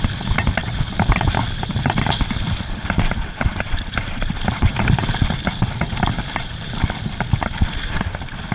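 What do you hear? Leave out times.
Mountain bike riding fast down a loose, rocky gravel trail: tyres crunching over stones, with frequent sharp rattles and knocks from the bike over the rough surface.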